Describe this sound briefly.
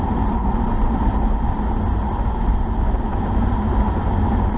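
Wind rushing over a bike-mounted camera's microphone during a fast bicycle descent, with steady tyre rumble on the tarmac.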